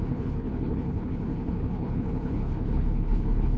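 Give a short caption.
Cummins ISCe six-cylinder diesel of a Dennis Trident 2 double-decker bus running under way, heard from inside the passenger saloon.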